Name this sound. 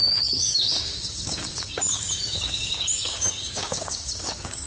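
songbird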